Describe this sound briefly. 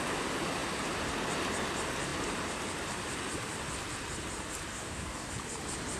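Sea surf washing against a rocky shore, a steady rushing noise.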